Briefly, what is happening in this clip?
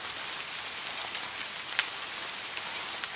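Steady rain falling, an even hiss of many drops, with a few sharper single drop hits standing out now and then.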